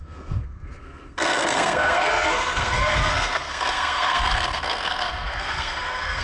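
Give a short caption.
Arrma Limitless speed-run RC car taking off.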